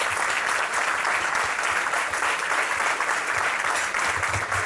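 A crowd applauding, many hands clapping together, dying down near the end.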